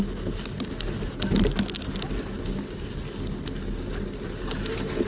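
Wind noise on an action camera's microphone and a bike rolling over a rough dirt trail, with frequent sharp clicks and rattles as it jolts over bumps.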